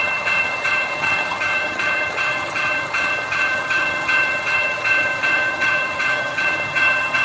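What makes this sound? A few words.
crossing bell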